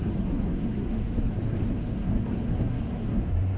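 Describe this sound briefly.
Triumph Tiger 800 XRX's inline-three engine under way while riding, heard from the rider's helmet with road noise. Its note holds mostly steady, with a brief dip at each of a few gear changes.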